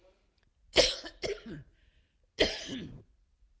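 A woman coughing: two coughing bouts about a second and a half apart, the first with a quick second hack, from something catching in her throat mid-sermon.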